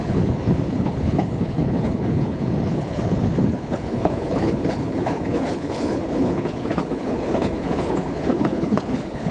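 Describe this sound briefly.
Class 67 diesel locomotive (EMD V12 two-stroke engine) running at speed alongside the coach, with a steady engine drone, rushing air and wheel noise on the rails.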